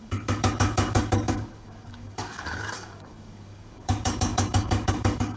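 Wire whisk rattling against a stainless steel saucepan while stirring butter into thick, just-cooked pastry cream: two quick runs of clicks, about eight a second, the second starting about three and a half seconds in.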